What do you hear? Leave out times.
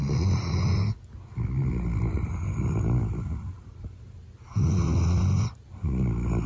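A sleeping Weimaraner snoring, its breaths rattling in a slow rhythm.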